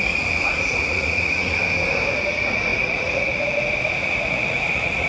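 E235 series electric commuter train pulling out of the platform, its Mitsubishi full-SiC VVVF inverter and traction motors giving a steady high tone with a lower whine that rises in pitch as the train gathers speed.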